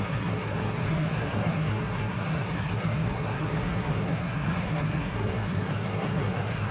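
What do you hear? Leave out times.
Fishing boat's engine running steadily, a constant low drone with a deep hum.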